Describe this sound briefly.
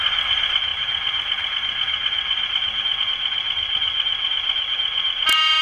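Sound decoder in a Bachmann Class 20 model locomotive playing a recorded Class 20 diesel engine, ticking over steadily through its small speaker.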